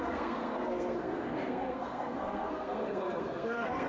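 Many people chatting at once in a large church hall, a continuous babble of overlapping voices with no one voice standing out.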